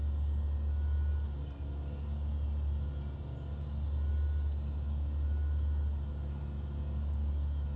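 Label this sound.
machine hum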